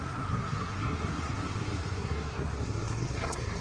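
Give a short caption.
Engine of a three-wheeled Can-Am Spyder motorcycle running steadily at low speed, a deep, even engine note.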